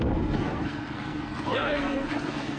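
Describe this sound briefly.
Boat motor running steadily, with a few knocks over it.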